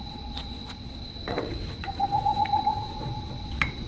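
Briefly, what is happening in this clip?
Knocks and clacks of a metal replica revolver and wooden grip blocks being handled and set down on a wooden workbench, a few sharp ones scattered through, against a steady thin high trill.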